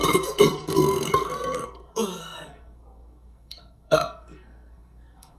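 A woman's long, loud burp in a Coca-Cola burping challenge, ending about one and a half seconds in, followed by a shorter burp and a brief sharp sound about three and a half seconds in.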